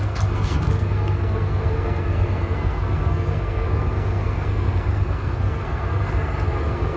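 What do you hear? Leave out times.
A steady low mechanical hum with scattered light clicks and ticks.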